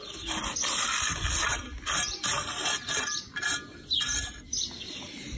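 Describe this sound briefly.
A metal hand trowel scraping and smoothing loose soil to level it, with irregular soft scrapes and small taps.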